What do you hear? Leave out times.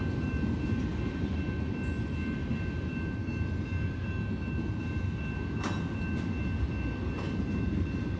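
Empty intermodal freight cars rolling steadily past at a grade crossing, a constant low rumble with clickety-clack of the wheels over the rail.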